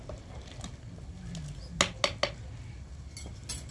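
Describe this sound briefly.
Chopped onions sizzling as they fry in a pan over a wood fire, with a metal spoon scraping and clicking against the pan as they are stirred.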